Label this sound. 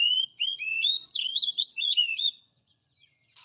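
magpie-robin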